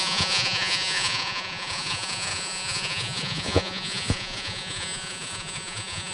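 Whine of an electric RC model airplane's motor and propeller, fading quickly over the first couple of seconds as the plane flies off into the distance, then barely audible. Two brief knocks about halfway through.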